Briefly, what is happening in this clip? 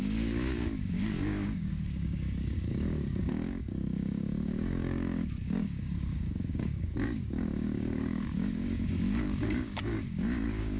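Dirt bike engine revving up and down as it is ridden hard, its pitch rising and falling with throttle and gear changes, heard up close from the rider's helmet.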